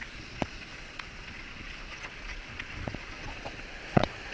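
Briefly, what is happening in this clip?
Car tyres rolling over a gravel road, with scattered clicks of stones striking the car.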